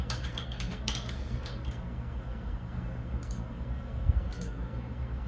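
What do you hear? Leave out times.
Typing on a computer keyboard.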